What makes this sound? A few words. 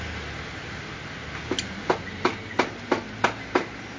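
tapping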